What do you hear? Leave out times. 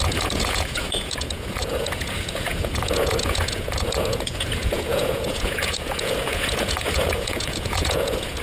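Mountain bike rolling along a singletrack trail covered in dry fallen leaves: tyres crunching through the leaves.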